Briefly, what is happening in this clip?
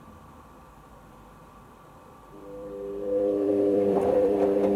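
Hoover Optima OPH714D washing machine in its main wash.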